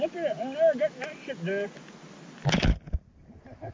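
A voice with wavering, bending pitch for about the first two seconds. Then a loud thump about three-quarters of the way through, followed by a brief moment of near silence.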